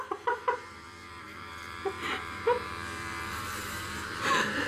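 Electric hair clippers buzzing steadily as they shave hair close to the scalp, with a few brief sharp sounds near the start.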